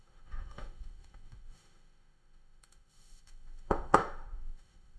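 Trading cards in rigid plastic holders being handled: light clicks and rustles, a short sliding hiss, then two sharp plastic clacks about four seconds in as a cased card is set down on a stack of others.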